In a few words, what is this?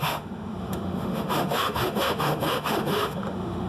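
handsaw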